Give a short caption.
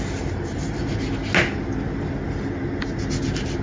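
Kitchen knife knocking on a cutting board as a lime is cut into small pieces.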